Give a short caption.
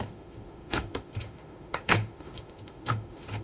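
Slime being kneaded and poked by hand, popping with sharp clicks as air pockets in it burst.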